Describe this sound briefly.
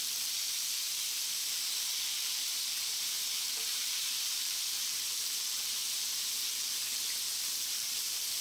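Flour-coated pieces of fish deep-frying in about two centimetres of hot sunflower oil in a frying pan: a steady, even sizzle.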